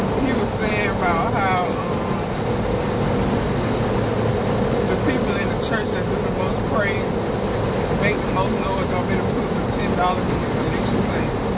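Steady road and engine noise inside a moving car's cabin, with a person's voice coming and going over it.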